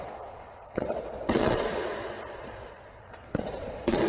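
Soft tennis front volleys: twice, a fainter pop of the rubber ball being fed is followed about half a second later by the loud, sharp pop of the ball coming off the volleying racket's strings. Each hit echoes on in the covered court.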